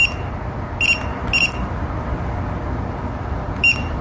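Operation panel of a Juki DDL-9000C industrial sewing machine beeping as its buttons are pressed: four short high beeps, unevenly spaced, the last near the end.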